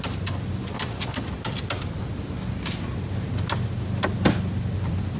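A cockatiel's claws clicking on a wooden ledge as it walks: a quick, uneven run of sharp light clicks, then a few more after a pause. A faint low hum runs underneath.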